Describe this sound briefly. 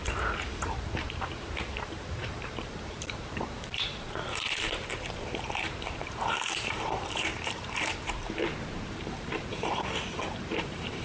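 Close-miked crunching and chewing of crispy battered fried prawns.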